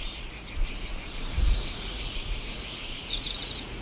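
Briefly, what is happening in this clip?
A steady chorus of crickets trilling, with birds chirping now and then through the first two-thirds, over a low rumble that swells at times.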